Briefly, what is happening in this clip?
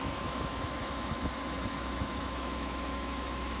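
Mitsubishi Minicab kei truck's small three-cylinder under-seat engine idling steadily.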